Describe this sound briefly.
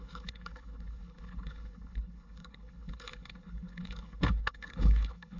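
Mountain bike riding a rough dirt trail, heard through a handlebar-mounted action camera: a steady wind rumble with constant rattling and clicking from the bike and camera mount.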